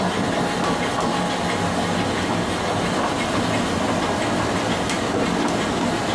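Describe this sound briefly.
Narrow-gauge steam train rolling slowly, with a steady hiss of steam from the locomotive and scattered clicks and knocks from the wheels over the rail joints.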